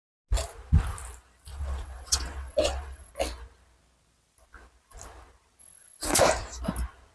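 Close-miked eating sounds: chewing and mouth noises in short irregular bursts, then a quiet gap of a couple of seconds, then a louder burst of mouth noise about six seconds in. She is eating chicken curry and rice by hand, with a raw bird's eye chili.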